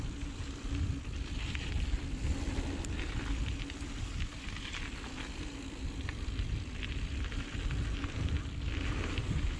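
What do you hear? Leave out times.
Giant Reign mountain bike riding fast down a dirt flow trail: wind buffeting the camera microphone over the crackle of tyres on the trail surface and the rattle of the bike.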